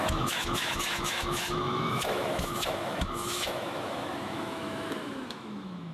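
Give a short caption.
Miele S228i cylinder vacuum cleaner's 1100-watt motor switched on with a sudden loud rush of air, running with several sharp surges in the airflow noise.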